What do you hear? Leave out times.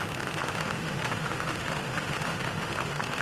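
Rain falling on a pond's surface: a steady, dense patter of many small drops hitting the water.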